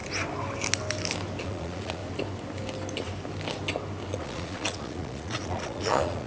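Close-miked eating sounds: a lettuce wrap chewed with crisp crunches and wet mouth clicks, and a further bite near the end.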